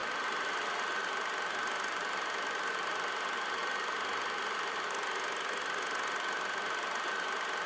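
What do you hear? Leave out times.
8mm film projector running: a steady mechanical whir and clatter with a constant high whine.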